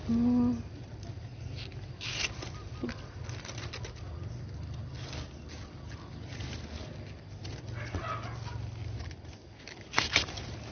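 Dry grass, dead leaves and plant stems rustling and crackling as someone moves through and handles the vegetation, with a louder cluster of crackles near the end. Near the start there is one short, steady-pitched call or hum, the loudest sound.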